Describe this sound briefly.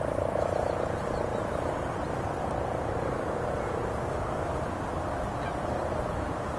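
Air ambulance helicopter in flight overhead.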